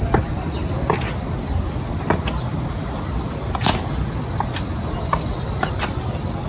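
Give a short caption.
A tennis ball tapped repeatedly on a racket's strings.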